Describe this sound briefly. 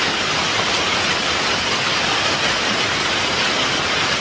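Steady rain falling, a constant hiss that holds evenly throughout.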